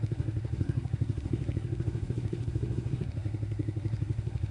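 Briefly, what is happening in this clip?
Trailmaster Challenger 300 go-kart's engine running steadily at idle while the adjustment screws on its newly fitted carburetor are turned.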